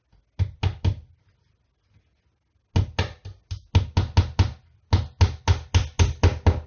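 Hammer driving small nails into a thin wooden strip fixed inside a wooden cabinet as a replacement drawer runner. Three blows about half a second in, then a quick run of about four to five blows a second for nearly four seconds.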